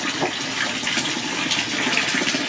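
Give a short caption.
Water running steadily into a plastic tub.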